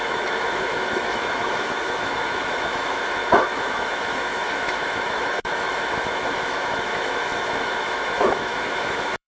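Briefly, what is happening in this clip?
Steady mechanical hum and hiss with several fixed tones, picked up by a camera underwater in a pool, with a few brief knocks.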